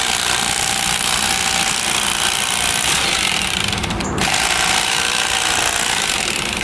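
Rapala cordless lithium electric fillet knife running as it cuts through a coho salmon fillet, cutting out briefly about three and a half seconds in and starting again.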